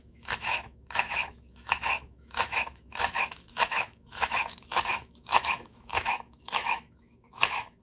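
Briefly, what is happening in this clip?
Serrated knife slicing banana peppers on a plastic cutting board.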